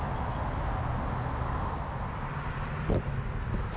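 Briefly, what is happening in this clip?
Wind rushing over a GoPro's microphone while riding a road bike: a steady low rumble.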